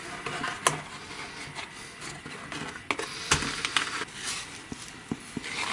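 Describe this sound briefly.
Scissors cutting thin cardboard in short, separate snips, with the rustle of the cardboard pieces being handled between cuts.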